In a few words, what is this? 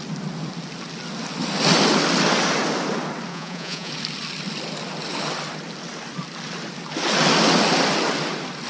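waves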